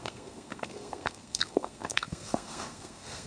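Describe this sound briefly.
Close-miked mouth sounds of a person eating cotton candy: a dense, irregular run of short clicks and smacks from lips and tongue as he chews tufts of spun sugar.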